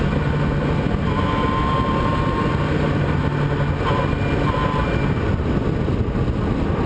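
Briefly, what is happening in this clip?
Racing vehicle's engine heard onboard at speed, its pitch rising through several accelerations and breaking off at each shift or lift, over a steady rush of wind and road noise.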